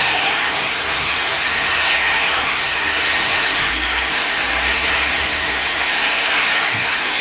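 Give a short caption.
Vacuum cleaner running steadily, a constant rushing suction sound as the floor nozzle is pushed over a tiled floor.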